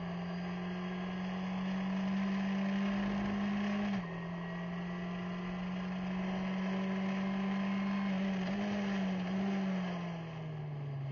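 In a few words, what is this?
race car engine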